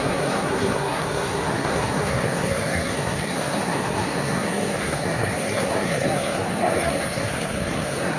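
Muddy floodwater rushing steadily through a stone culvert under a bridge. A few faint, brief sounds rise over it in the second half.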